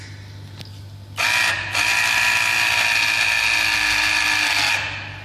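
Motor of an electric press tool for solderless copper-pipe connectors whining as it presses a brass connector onto copper pipe. It starts about a second in, falters briefly, runs steadily for about three seconds and stops.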